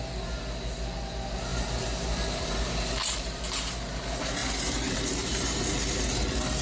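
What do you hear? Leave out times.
Steady low machinery hum with two sharp clicks.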